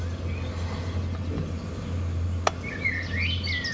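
Small birds chirping a few short calls near the end, over a steady low rumble, with one sharp click partway through.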